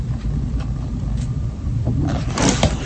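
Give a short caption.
Pages of a large hardcover book being turned and flipped, giving soft paper rustles and riffles.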